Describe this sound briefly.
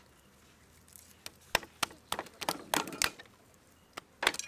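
Meat cleavers knocking on round wooden chopping blocks as raw chicken breasts are sliced.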